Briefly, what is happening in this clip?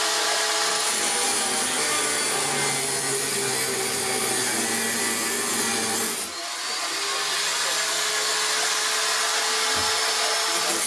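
Angle grinder with a thin cut-off disc cutting through a hardened steel circular saw blade: a steady grinding hiss with the motor's whine dipping and rising as the disc is pressed into the steel.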